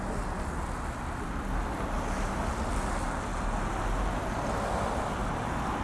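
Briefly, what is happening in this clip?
Steady city road traffic: cars driving past on the road.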